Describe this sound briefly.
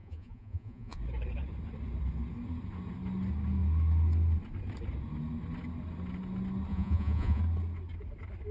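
Low, steady rumble of a double-decker tour bus driving along a road.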